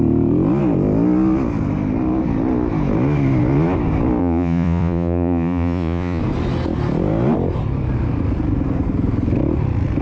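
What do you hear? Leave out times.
Motocross bike engine being ridden hard.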